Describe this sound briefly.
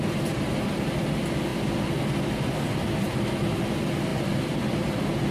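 Cabin noise inside an Airbus A320 on the ground after landing: its CFM56-5B engines running at idle, a steady hum with a low drone.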